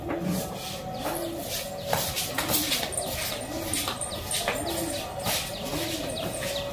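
A pigeon cooing over and over: low coos that rise and fall, about one a second, with short high chirps of small birds mixed in.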